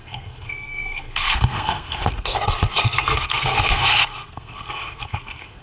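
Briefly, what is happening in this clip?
Handling noise from the camera being moved.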